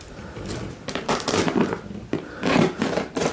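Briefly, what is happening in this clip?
Scissors cutting through packing tape and plastic wrap on a cardboard parcel, with crinkling and crackling of the plastic.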